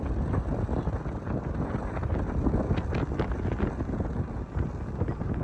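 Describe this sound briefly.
Wind buffeting the microphone: loud, continuous rough noise with rapid crackles.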